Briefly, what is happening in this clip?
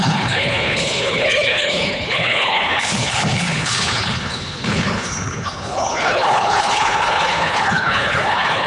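A basketball dribbled on a hardwood gym floor, with many short sneaker squeaks on the court and voices in the gym.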